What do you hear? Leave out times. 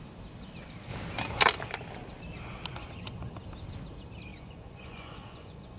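Wind blowing across the microphone as a steady low rumble.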